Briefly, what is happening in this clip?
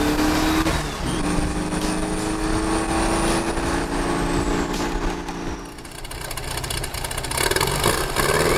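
Turbocharged air-cooled VW Beetle flat-four accelerating hard through the gears, the engine note climbing and dropping with each shift, with a turbo whistle that rises to a high, steady whine.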